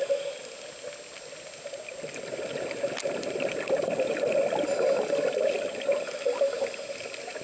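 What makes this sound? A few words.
scuba bubbles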